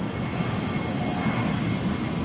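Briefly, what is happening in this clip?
Boeing 737 airliner's twin jet engines at takeoff thrust during the takeoff roll.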